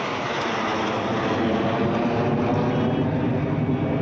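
Military display aircraft flying past, a loud, steady engine noise with no break.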